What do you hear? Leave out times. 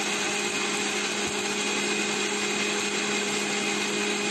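Prestige mixer grinder motor running at a steady pitch as it dry-grinds roasted peppercorns, cumin, coriander seeds, toor dal and dried red chillies into powder in its steel jar.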